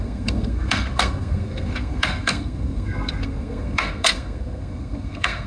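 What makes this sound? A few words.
remote control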